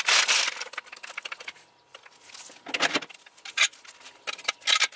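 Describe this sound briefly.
A hydraulic floor jack is being worked under the front of a vehicle and steel jack stands are set, giving a run of metal clicks and knocks.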